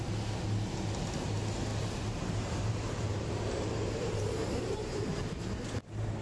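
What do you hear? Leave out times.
Steady hum and rumble inside a moving Ngong Ping 360 gondola cabin as it runs along the cable.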